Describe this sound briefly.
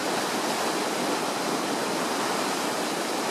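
Floodwater from an overflowing storm-water drain gushing over its bank and streaming across the road after a downpour: a loud, steady rush of water that does not let up.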